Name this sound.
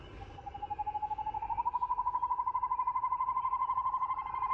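drone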